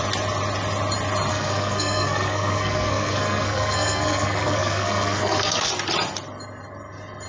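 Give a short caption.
Eyelet-setting machine humming steadily, with sharp strikes of the press.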